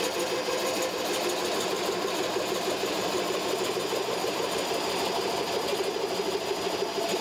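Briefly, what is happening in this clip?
Bowl coring machine cutting a core out of a spinning wood blank: the curved coring knife shears wood with a steady, loud cutting noise and a fast rattling chatter, over the hum of the lathe motor.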